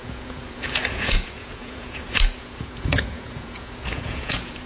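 Pawls of an old manual sailboat winch clicking as its drum is turned slowly by hand: three sharp clicks about a second apart, with a fainter one between. Each is a single clean click because all the pawls fall at the same time, the sign of a winch in good working condition.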